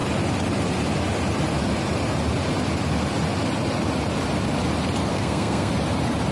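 Fast-flowing mountain stream rushing, a steady, even noise with no breaks.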